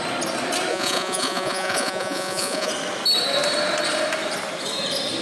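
Basketball bouncing on a hardwood gym floor, with the sharp knocks echoing in the hall. About three seconds in, a referee's whistle gives one loud short blast, and a fainter whistle tone follows near the end.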